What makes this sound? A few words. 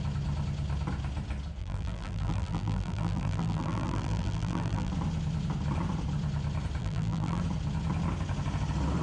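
car engine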